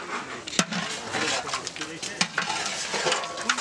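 A long metal spatula stirring chicken in thick gravy in a large aluminium cooking pot, scraping through the thick curry over a steady sizzle, with sharp knocks of the spatula against the pot about a second in and again about two and a half seconds in.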